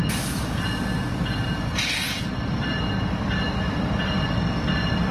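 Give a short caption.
A train running on the rails.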